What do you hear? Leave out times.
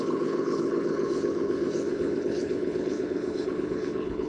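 Engine sound from an RC model's sound module, a simulated diesel run through a small speaker, running steadily with little deep bass.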